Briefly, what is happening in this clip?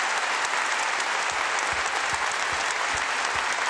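A large audience applauding steadily in a standing ovation.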